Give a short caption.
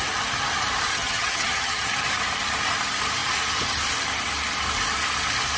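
Cabbage, peas and tomatoes sizzling in a hot nonstick wok as they are stirred with a spatula, a steady frying hiss with a low hum underneath.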